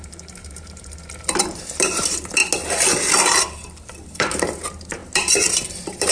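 Steel ladle stirring pork leg pieces in thick gravy in an aluminium pressure cooker. It scrapes and knocks against the pot's sides over a sizzle. The stirring starts a little under one and a half seconds in, after a short stretch of low sizzling.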